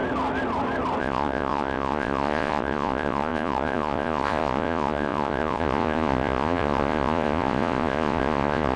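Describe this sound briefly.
Police car siren cycling in rapid repeated sweeps, heard from inside the patrol car over loud engine and road noise at highway speed.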